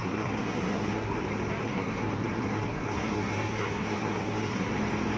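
Heavy diesel engine running steadily, an even low hum that does not change.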